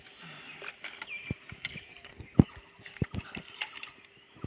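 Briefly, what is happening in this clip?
Hands splashing and sloshing shallow pond water, scooping it over a bundle of sticks in irregular splashes.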